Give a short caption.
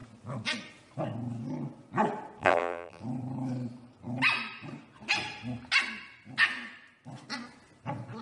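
Corgi puppy barking over and over: about a dozen short, sharp yapping barks at an uneven pace.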